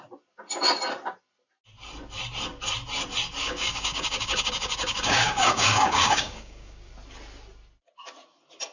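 Small hacksaw cutting through a steel rod held in a vise, with fast, even back-and-forth strokes for about four seconds that grow louder before stopping. Two short handling noises come before the sawing.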